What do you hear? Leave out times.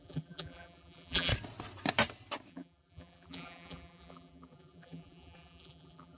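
Hand ratchet clicking repeatedly as a 10 mm socket backs the pinch bolt out of the steering column's universal joint.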